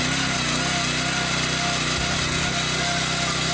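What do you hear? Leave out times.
Honda Komame F210 mini tiller's small engine running steadily as its tines work through grassy soil, weeding and cultivating between crop rows.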